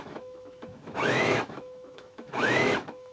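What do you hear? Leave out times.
Electric sewing machine running in three short bursts, each speeding up and slowing down, as it stitches a zipper tape in place with a zipper foot. A faint steady hum sounds between the bursts.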